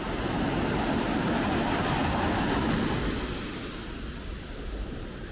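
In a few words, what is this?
ocean waves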